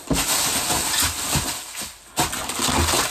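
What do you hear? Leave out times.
Irregular rustling and light knocks of household items and packaging being handled and moved about.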